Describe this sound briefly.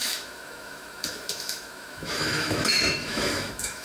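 Kitchen knife drawn along a honing steel.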